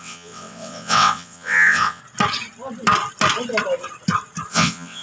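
A long metal ladle stirring a large aluminium cooking pot of steaming liquid, clanking and scraping against the pot's sides and bottom in about half a dozen sharp knocks.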